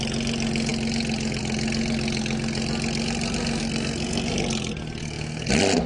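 Porsche 992 GT3 RS's naturally aspirated flat-six, straight-piped through a Soul exhaust, running at low speed with a steady note. Near the end comes one short throttle blip, rising and falling in pitch, which is the loudest moment.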